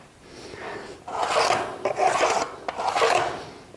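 Three short scraping rubs starting about one and a half seconds in, from a length of crown molding being slid and lined up against a miter saw's fence and table.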